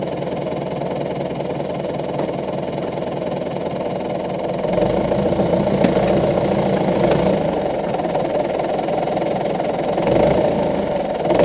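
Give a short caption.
Zetor tractor's diesel engine running close by.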